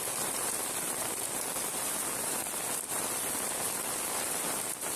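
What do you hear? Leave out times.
Heavy rain falling steadily, a dense even hiss of countless drops on ground and roofs.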